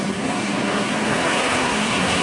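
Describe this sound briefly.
Heavy diesel trucks, among them a Hino bulk cement tanker, driving past with their engines running, over steady road traffic noise.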